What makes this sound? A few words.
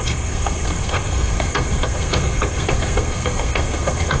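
screwdriver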